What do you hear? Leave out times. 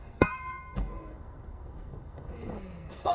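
A heavy 10-pound weight on a fishing line knocks against a pickup truck.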